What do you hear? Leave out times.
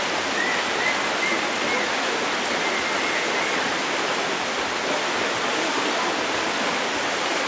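Steady wash of splashing water from swimmers racing freestyle in an indoor pool, echoing in the hall.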